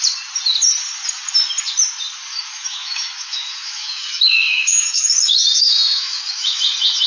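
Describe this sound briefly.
Songbirds singing.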